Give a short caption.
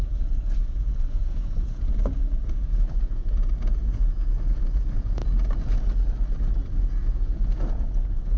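Wind buffeting the phone's microphone, a steady low rumble with a few faint clicks and knocks.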